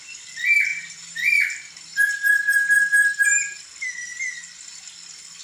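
Laughingthrush (poksay) singing: two quick rising whistles, then a long steady whistled note lasting about a second and a half, followed by a few softer notes.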